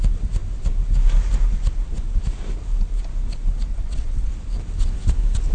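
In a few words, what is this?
makeup applicator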